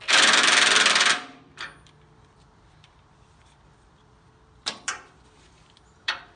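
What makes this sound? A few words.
impact wrench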